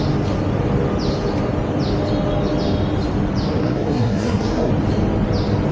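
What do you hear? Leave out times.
A bird chirping over and over.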